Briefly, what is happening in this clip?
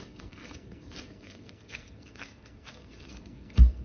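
Disposable gloves rustling and crinkling as hands handle a soft ball of dough and press it into a glass bowl, with a few short thumps.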